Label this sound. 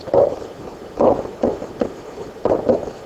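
stylus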